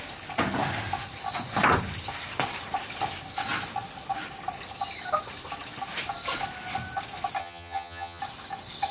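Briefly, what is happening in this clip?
Scattered knocks and clacks of sawn wooden boards being handled and set down on a plank floor, over a steady high insect drone.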